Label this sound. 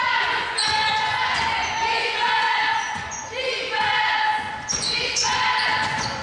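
basketball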